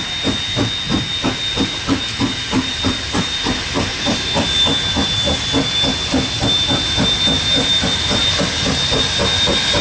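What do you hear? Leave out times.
Ja-class steam locomotive pulling away.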